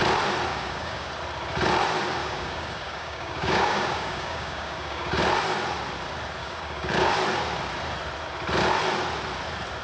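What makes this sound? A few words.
motorcycle exhaust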